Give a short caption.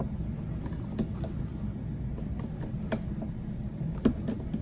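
Scattered light clicks and scrapes of a metal reamer tip picking debris off the plastic housing and charging contacts of an iRobot Roomba i7.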